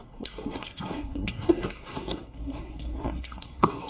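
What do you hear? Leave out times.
Crisp hollow pani puri shells cracking and being crunched and chewed, an irregular run of crackles with a couple of sharper, louder cracks.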